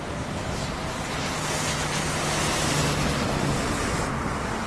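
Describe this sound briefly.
Steady rushing of wind on the microphone.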